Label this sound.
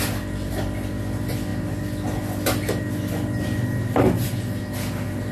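object handling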